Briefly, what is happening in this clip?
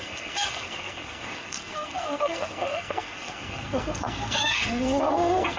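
A flock of chickens clucking as they forage.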